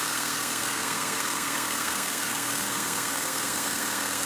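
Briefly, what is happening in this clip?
LEGO V-twin vacuum engine running steadily and fast on the suction of a vacuum-cleaner hose at its intake, with no throttle. The hose's rush of air and the engine's running make one steady sound. The engine starts to lose a little speed from running so long.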